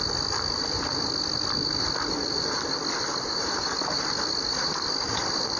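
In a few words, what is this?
insect trill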